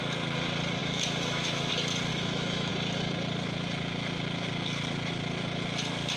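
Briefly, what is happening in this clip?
Gravely 5640 walk-behind tractor's 12 hp Kohler engine running steadily under load while its stump-grinder attachment cuts into a tree stump, the cutter grinding through wood.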